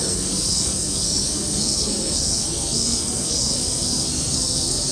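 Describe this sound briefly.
Steady outdoor ambience: insects chirring in a continuous high, rapidly pulsing drone, over a low rumble.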